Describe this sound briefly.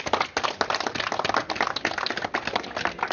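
A small group of people applauding, many quick hand claps.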